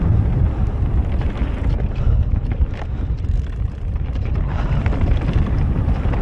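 Wind rushing over the microphone and tyre rumble from a mountain bike descending a dirt trail at speed, with scattered clicks and knocks as the bike runs over the ground.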